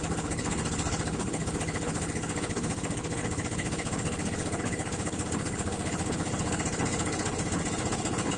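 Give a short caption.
Engine of a motorized outrigger boat (pumpboat) running steadily under way, its pitch even throughout.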